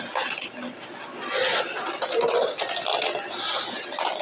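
Scissors cutting through thick nonwoven fabric, a run of quiet, crisp snips.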